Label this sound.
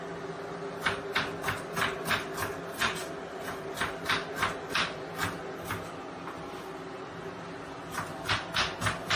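kitchen knocks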